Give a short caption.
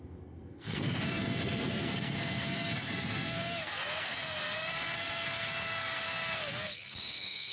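Power tools running in a series of loud bursts.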